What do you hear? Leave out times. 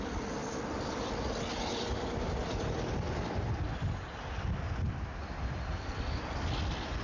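Scania V8 truck engine running through an open, straight 'howler' exhaust pipe: a loud, deep rumble heard from a car following close behind.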